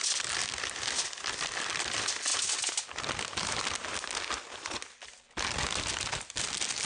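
Plastic Cheetos snack bag crinkling as it is tipped and shaken out, the crunchy pieces pattering onto a foil-lined sheet pan. The rustling stops briefly a little after four and a half seconds in, then resumes.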